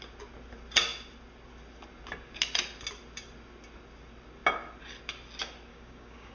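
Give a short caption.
Metal parts of a MerCruiser Bravo sterndrive's upper gear set clinking and knocking against the gear housing as they are worked loose by hand: an irregular string of sharp clinks.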